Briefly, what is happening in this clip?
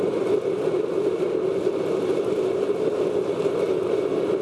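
Waste oil burner running on forced air from a 12-volt bilge blower: a steady, loud rush of flame and blown air, with an even whir.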